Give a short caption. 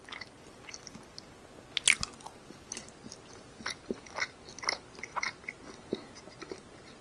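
Close-miked chewing of a soft, spongy fermented rice cake (janggijitteok): wet mouth smacks and clicks at irregular intervals.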